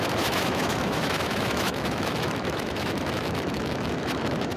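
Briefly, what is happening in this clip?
Wind rushing and buffeting on the microphone of a moving car, over the steady noise of the car driving.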